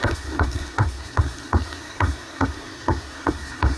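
A drawing stick dabbed again and again onto paper on a tabletop to make dots for sunflower seeds: short, dry taps, about three a second.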